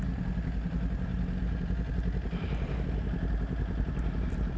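Motorcycle engine running at a steady cruising speed, its pitch holding level, with wind rushing over the rider's helmet microphone.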